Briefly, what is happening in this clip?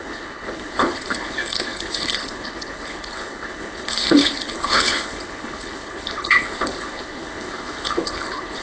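Water from a plastic bottle dripping and splashing onto damp soil in a worm box: a few separate drops over a steady hiss.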